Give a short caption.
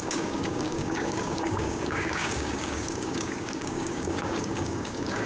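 Thick curry gravy simmering in a pan, bubbling steadily.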